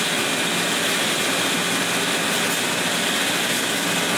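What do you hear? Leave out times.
Steady drone of running factory machinery.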